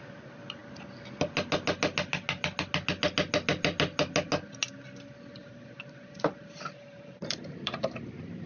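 Chisel worked on a wooden hammer-handle tenon: a fast, even run of sharp taps, about eight a second for some three seconds, then a single knock a couple of seconds later.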